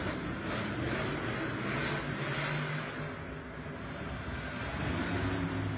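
Monster truck engine running hard and loud as the truck drives across a dirt arena floor, with the revs climbing about halfway through and again near the end.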